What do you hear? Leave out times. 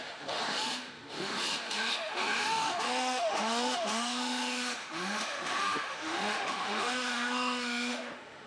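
Two-stroke engine of a 2009 Arctic Cat M1000 snowmobile revving hard as it climbs through deep powder, its pitch sweeping up and down again and again with the throttle.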